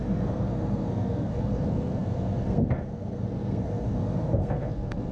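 Steady low rumble with a faint steady hum through it, and a few light knocks about two and a half and four and a half seconds in.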